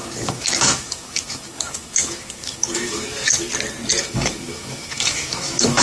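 A person chewing a stick of gum: faint, irregular mouth clicks and smacks, a few sharper ones spread through.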